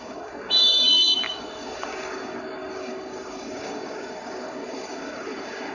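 A single short, shrill whistle blast lasting under a second, almost certainly the referee's whistle marking the start of a minute's silence. A steady low background hum follows.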